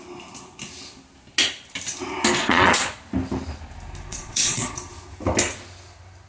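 Hand tools and stiff copper wire being worked at an electrical outlet's terminal screws: scattered sharp clicks and metal clinks, the loudest a short rattle about two and a half seconds in.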